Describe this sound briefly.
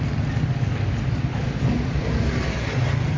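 Steady low rumble of road traffic.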